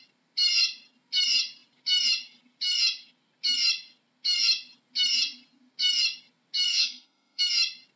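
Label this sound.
bullfinch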